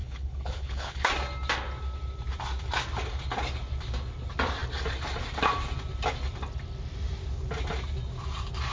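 Knife slicing a red bell pepper on a wooden cutting board: irregular knocks of the blade against the board, over a steady low rumble.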